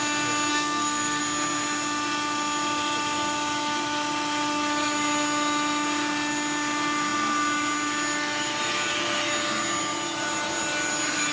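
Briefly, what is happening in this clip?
Kit CNC router's spindle motor running steadily with a constant whine while its bit cuts into plywood.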